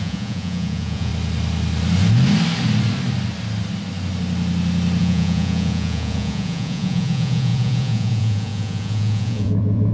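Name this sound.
truck engine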